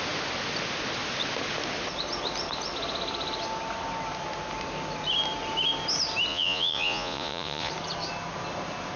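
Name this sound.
bird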